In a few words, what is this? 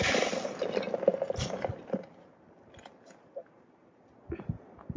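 pouring water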